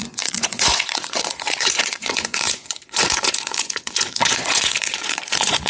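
Foil Pokémon TCG booster pack wrapper crinkling and crackling in the hands as it is pulled at to tear it open, with sharp loud crackles about half a second in and near the end; the pack resists opening.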